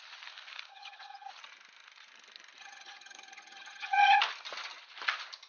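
Bicycle freewheel ticking as the wheel coasts, a fast stream of pawl clicks that slowly dies away, with a short high-pitched note about four seconds in and a few sharper clicks after it.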